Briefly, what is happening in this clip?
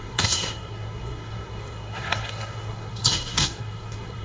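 Crabs being put one at a time into a stainless steel steamer basket, their hard shells clinking against the metal at irregular intervals.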